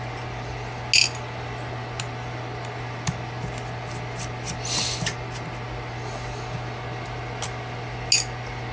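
Small clicks and clinks of a precision screwdriver and tiny screws at the metal bayonet mount of a Nikon DX 18-55mm lens as the base screws are backed out. Two sharp clinks, one about one and a half seconds in and one near the end, are the loudest, with a brief rustle in the middle, over a steady low hum.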